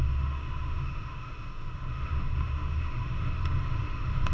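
Vehicle driving slowly on a sandy dirt trail, heard from a camera on its hood: a steady low engine and road rumble, with a couple of sharp ticks late on.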